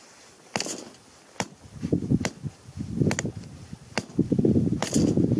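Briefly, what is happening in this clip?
Hammer tapping the top of a metal grounding rod.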